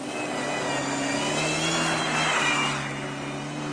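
Rally car engine at high revs as the car slides past at speed, the sound swelling to its loudest about two seconds in and then falling away.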